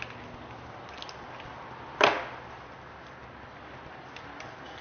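The hard shell of a boiled lobster's claw cracking open once, loudly, about two seconds in, with a few faint small clicks of shell around it. The lobster is hard-shell, not soft-shell: its shell does not crush.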